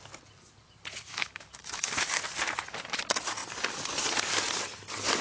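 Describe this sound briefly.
Chickens flapping their wings in a series of rustling bursts.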